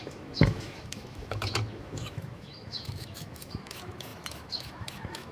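Handheld vegetable peeler scraping along a raw carrot in quick repeated strokes, each a short crisp scrape, with a single loud thump about half a second in. Birds chirp faintly now and then.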